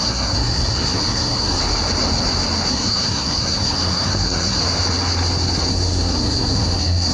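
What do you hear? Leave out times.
Cicadas singing in a steady chorus, a continuous high buzz.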